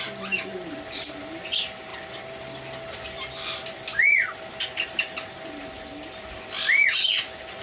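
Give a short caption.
Small parrots giving short whistled chirps over the trickle of small bird-bath fountains.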